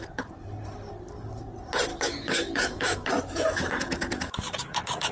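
Chef's knife mincing garlic on a wooden chopping board: a few light taps, then from about two seconds in a rapid run of knife strikes on the board, several a second.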